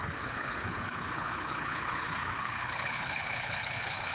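Engine of a large Yutong coach bus running close by: a steady rumble with a hiss over it.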